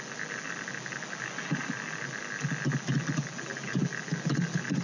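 Computer keyboard being typed on: a run of short key clicks that starts a little under two seconds in and comes faster toward the end, over a steady hiss.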